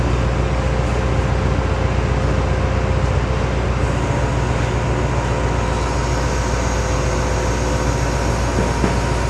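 Steady low mechanical drone with a faint constant whine over it, unchanging throughout: machinery running.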